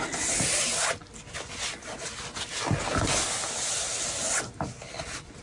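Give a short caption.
Rubbing and scraping as the square board under a freshly poured acrylic painting is turned and handled by gloved hands on a plastic-covered work surface.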